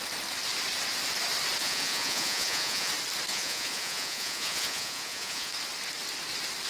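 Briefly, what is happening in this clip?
Heavy rain mixed with hail pelting paved ground, a dense steady hiss.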